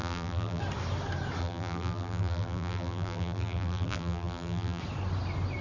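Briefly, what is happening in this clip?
Steady low hum.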